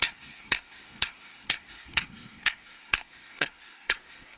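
A small hammer striking a chisel held against rock, even blows about two a second, chipping rock away from a fossil.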